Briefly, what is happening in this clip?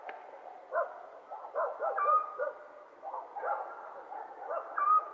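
Night chorus of animal calls in the countryside.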